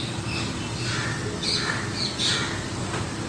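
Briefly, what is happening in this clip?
Birds chirping.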